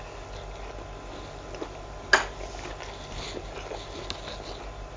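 Close-up chewing of a grilled sausage: soft wet mouth clicks and smacks, with one sharp smack about two seconds in, over a low steady hum.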